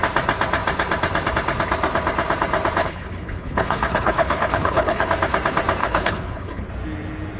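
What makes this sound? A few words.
hydraulic breaker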